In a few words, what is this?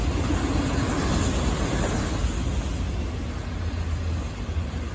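freight train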